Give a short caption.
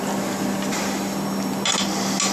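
Metal jar-lifter tongs clinking against glass canning jars and the rim of a pressure cooker pot.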